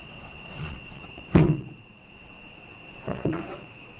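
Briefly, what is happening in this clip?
Wooden parts of a pine can crusher knocking and clattering as it is handled and taken apart by hand: a few separate knocks.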